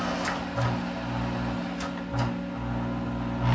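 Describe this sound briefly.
Monarch 10EE lathe spindle running through a warm-up cycle, its motor and headstock gearing whining.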